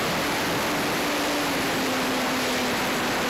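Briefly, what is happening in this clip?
Electric motor and propeller of an E-flite Wildcat RC warbird in flight, heard from a camera on board with loud wind rush over the microphone. The propeller's tone holds steady and drifts lower in pitch a few times as the throttle changes.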